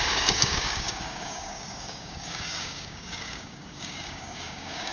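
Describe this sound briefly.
HPI Sprint 2 Flux brushless electric RC car running on asphalt.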